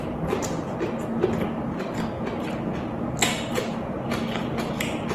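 Close-miked eating sounds: wet chewing and mouth clicks, with soft crackles of fingers working rice and food on the plate. The clicks come irregularly, with a louder one about halfway through.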